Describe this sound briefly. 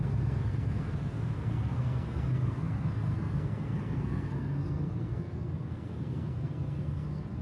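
Street traffic: engines running and road vehicles passing close by one after another.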